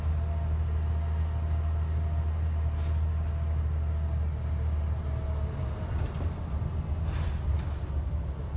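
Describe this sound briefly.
Scania N94UD double-decker bus's five-cylinder diesel engine running under way, heard from inside the cabin as a deep steady drone.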